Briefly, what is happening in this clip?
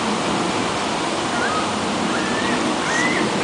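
Steady outdoor background hiss.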